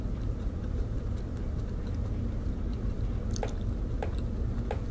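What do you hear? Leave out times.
A person chewing a mouthful of crunchy Strawberry Toast Crunch cereal.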